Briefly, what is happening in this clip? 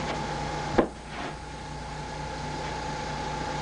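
Airbrush compressor running with a steady hum and hiss.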